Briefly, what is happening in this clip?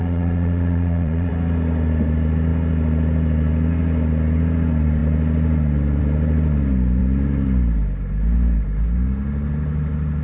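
Heavily loaded Mercedes-Benz dump truck's diesel engine labouring up a steep dirt slope of loose stones.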